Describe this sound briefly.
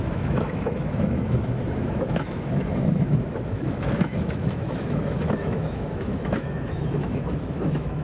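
Steam saddle-tank locomotive and its coaches approaching and passing close by.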